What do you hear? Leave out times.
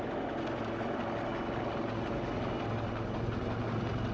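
AgustaWestland AW159 Wildcat helicopters, rotor blades chopping rapidly over the steady whine of their turbine engines, as the low aircraft comes into the hover.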